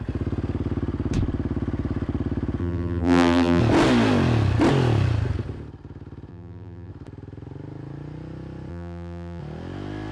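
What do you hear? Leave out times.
KTM rally motorcycle's single-cylinder engine idling steadily.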